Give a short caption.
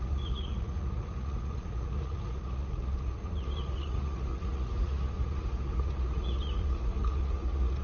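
Steady low rumble of wind on the microphone and tyre noise from a bicycle being ridden along a paved path.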